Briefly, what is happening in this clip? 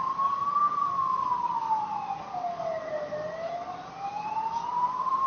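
A siren wailing slowly.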